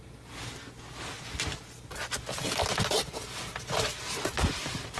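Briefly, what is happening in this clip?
Handling noise from a black pin-trading bag being opened and its pages moved.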